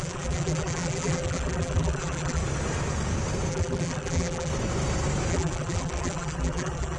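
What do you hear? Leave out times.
Vintage snowcat's engine running steadily under load while climbing a snowy trail, heard from inside the cab: a constant low drone with a whine that wavers in pitch.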